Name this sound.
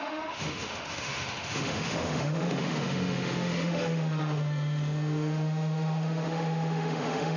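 car engine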